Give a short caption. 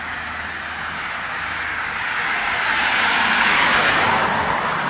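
A car driving past.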